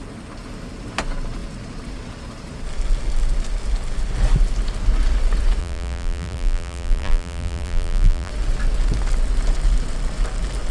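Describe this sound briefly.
Metal spoon clinking and scraping against a metal cooking pot and cup as food is dished out, with a dozen or so sharp clinks.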